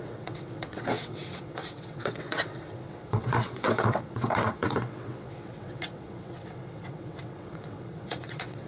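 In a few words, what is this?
paper and tape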